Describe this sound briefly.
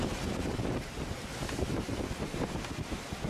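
Gusty wind buffeting the microphone, over a steady low hum from running machinery that fades in and out.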